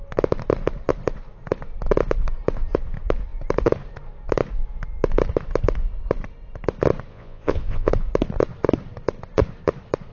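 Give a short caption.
Japanese star mine fireworks barrage: shells bursting in quick succession.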